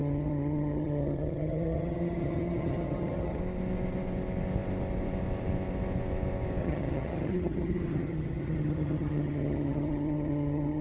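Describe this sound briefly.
BMW S1000RR inline-four sport-bike engine running under way.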